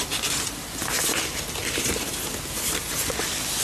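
Heavy, layered journal paper rustling and crackling as the pages are handled and turned, in several short bursts, the loudest about a second in.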